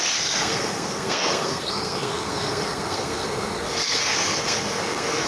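Dry leaf litter rustles in three short bursts as a snared young sika deer is handled and freed from the foot snare. A faint, steady buzz of flying insects runs underneath.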